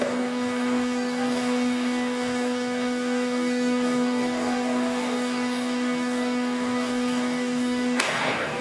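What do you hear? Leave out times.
Electric drives of a drop-bottom heat-treatment furnace running as the bottom door opens and the load carrier lowers: a steady mechanical hum.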